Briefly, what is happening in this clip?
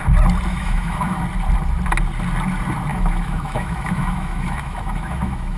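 Outrigger canoe being paddled: water rushing along the hull and paddle splashes, over a low wind rumble on the microphone. Occasional sharp knocks cut through.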